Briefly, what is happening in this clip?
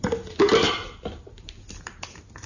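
Small hard makeup items being handled: a burst of clattering and clicking.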